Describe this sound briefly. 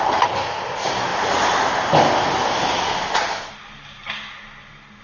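Ice hockey play close to the goal: skates scraping and carving the ice.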